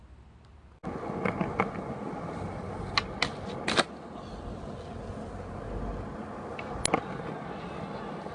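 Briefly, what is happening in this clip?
Skateboard wheels rolling over concrete and asphalt, with sharp clacks of the board popping and landing, across several separate clips.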